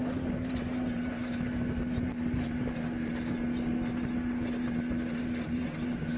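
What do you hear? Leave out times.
Kubota compact tractor's diesel engine running under load while it pulls a rotary tiller.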